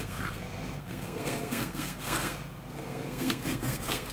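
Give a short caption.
Large kitchen knife slicing a cooked steak into strips: sawing through the meat and knocking on a plastic chopping board, in a run of short, uneven strokes.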